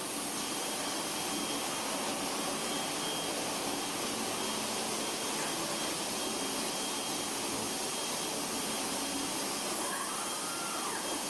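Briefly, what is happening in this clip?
Steady loud rush of air in an automated paint spray booth, with a thin steady whistle running through it.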